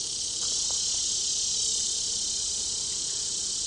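A cicada singing: a loud, steady, high-pitched buzzing drone that starts suddenly just before and holds unbroken at an even level.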